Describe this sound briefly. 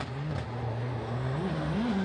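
Drift car engine revving up and down several times, with tyre squeal under it.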